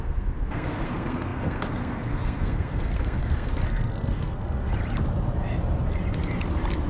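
Wind buffeting the microphone with a deep, steady rumble. About half a second in, a rushing hiss of moving water joins it, dotted with scattered small clicks and knocks of gear being handled.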